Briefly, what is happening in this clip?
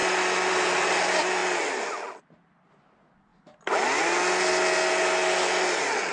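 Stihl two-stroke chainsaw running at full throttle while carving into a small log.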